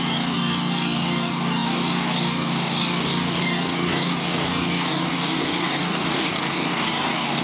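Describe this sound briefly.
Toro ProCore 648 walk-behind core aerator running steadily, its engine driving the hollow tines that punch cores out of the putting green.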